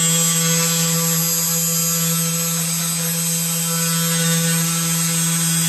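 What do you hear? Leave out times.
Spindle motor of a 3018 desktop CNC router running with a steady hum while its pointed engraving bit cuts into plywood.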